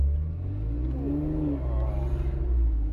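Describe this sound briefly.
Off-road vehicle engine revving up and down repeatedly while driving in sand.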